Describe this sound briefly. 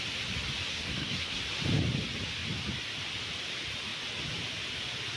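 Steady hiss of wind through bamboo and dry leaves.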